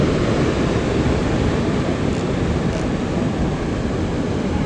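Steady rush of ocean surf washing around pier pilings, with wind rumbling on the microphone.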